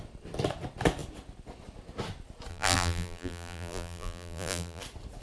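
A cardboard product box being opened by hand: a string of irregular scrapes, rustles and light knocks of cardboard, the loudest about two and a half seconds in.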